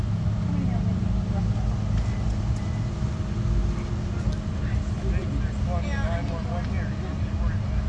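A vehicle engine idling with a steady low hum, with faint distant voices briefly in the middle.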